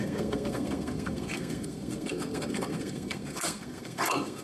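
A 2004 Honda Civic's rusty front brake pad being worked out of its caliper bracket: faint scraping and light metallic clicking, with two sharper clicks near the end.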